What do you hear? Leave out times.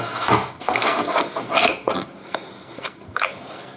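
A knife cutting through the seal of a cardboard trading-card box, with hands handling the box and packaging: irregular scrapes, rustles and knocks.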